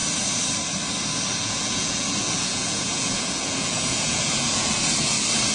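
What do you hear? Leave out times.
Bell 206 JetRanger helicopter running on the ground with its main rotor turning: the steady whine of its Allison 250 turboshaft over the rotor's rush.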